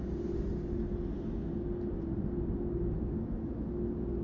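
Composed sci-fi ambient soundscape of a shipyard: a steady low machinery rumble with a held droning hum, and a few faint high ticks about two seconds in.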